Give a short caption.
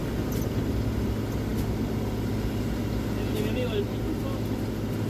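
Mercedes-Benz truck's diesel engine running steadily under way, heard from inside the cab of a loaded truck.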